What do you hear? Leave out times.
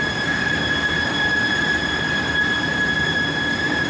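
Newman PM-1600 high-speed planer matcher running: a loud, steady, high-pitched machine whine over a lower hum and noise.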